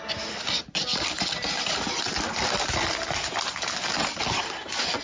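Paperboard cake box being handled and its kraft-paper flaps folded shut: crinkling, scraping and light knocks of cardboard in a quick irregular run.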